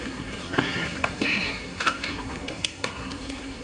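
Spoons and forks clinking and scraping against ceramic bowls as people eat, with several sharp clinks scattered through.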